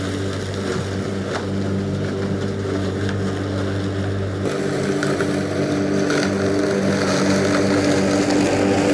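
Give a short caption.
Walk-behind rotary lawn mower running steadily as it cuts grass, with a steady motor hum.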